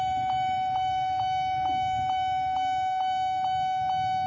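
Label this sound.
crossing bell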